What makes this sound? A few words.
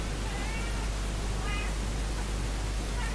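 cat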